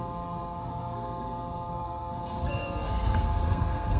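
Yokohama Municipal Subway Blue Line 3000A-series car running sound: a steady hum of several even tones from the train's equipment. About two and a half seconds in, a hiss starts and a heavier low rumble builds and grows louder.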